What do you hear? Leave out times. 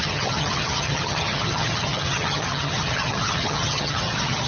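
Water trickling steadily, an even unbroken rush with no distinct splashes.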